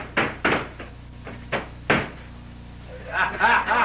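A handful of sharp knocks, like objects being set down or handled, followed from about three seconds in by several overlapping voices.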